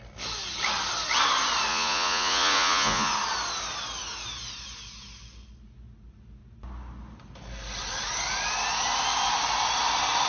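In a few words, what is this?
electric drill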